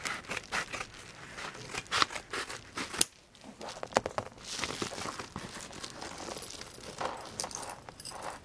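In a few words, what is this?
envelope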